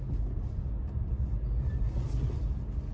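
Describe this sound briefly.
Car moving slowly through an underground car park: a low, steady rumble of engine and tyres.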